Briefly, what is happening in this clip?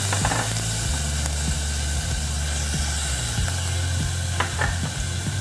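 Chopped onion dropped into hot cooking oil in a nonstick pot, sizzling loudly at once.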